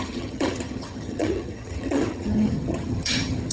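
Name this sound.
cutlery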